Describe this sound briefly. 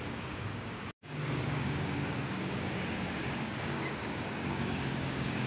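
Street traffic passing close by, with the low, steady drone of heavy diesel truck engines among cars and motorcycles.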